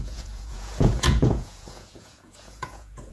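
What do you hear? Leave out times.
Small metal clicks, scrapes and rattles as a locking washer is worked onto a gearbox shaft.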